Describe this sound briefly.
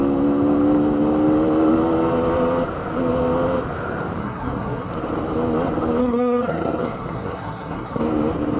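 Enduro motorcycle engine under hard riding on a dirt trail.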